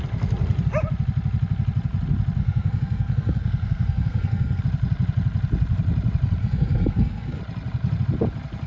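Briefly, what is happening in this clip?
Ducati motorcycle engine running as the rear tyre spins and churns in snow.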